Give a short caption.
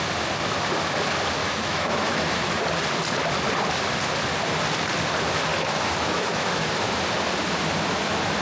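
Steady rush of flowing water.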